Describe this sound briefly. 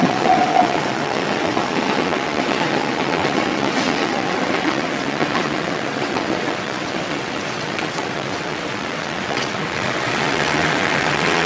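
A Gotemba Line electric train passing over a level crossing.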